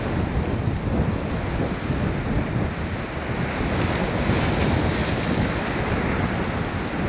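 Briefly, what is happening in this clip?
Storm surf breaking and washing up a pebble beach in strong wind, with wind buffeting the microphone.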